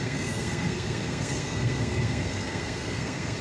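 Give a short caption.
Steady road and engine noise of a moving car heard from inside the cabin.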